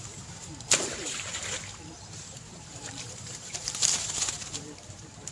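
Macaques splashing in shallow floodwater: a sharp splash about a second in, and another burst of splashing about four seconds in.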